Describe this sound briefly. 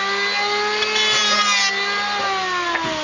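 A power tool's motor running hard through wood, its pitch sagging and recovering again and again as it bites in and frees up, with sharp knocks at some of the dips.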